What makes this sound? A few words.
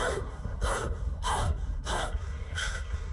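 human breathing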